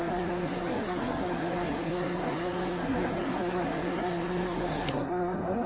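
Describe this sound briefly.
A steady, unchanging hum made of several held tones.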